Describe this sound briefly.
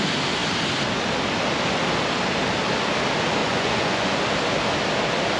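Glacial river water rushing through a narrow slot canyon in waterfalls and cascades: a steady, even rush.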